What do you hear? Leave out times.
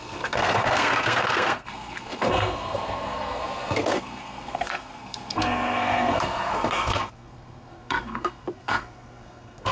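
Coffee-making sounds.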